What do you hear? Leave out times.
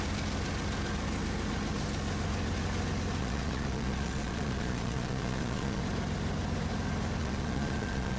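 Diesel-electric freight locomotives, a lashup of Norfolk Southern and BNSF units, rumbling past in a steady, loud low drone of their engines.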